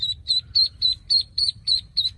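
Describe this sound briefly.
Pekin ducklings peeping.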